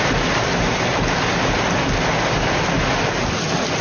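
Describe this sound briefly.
Heavy rain and rushing floodwater in a downpour: a steady, dense noise with a low rumble.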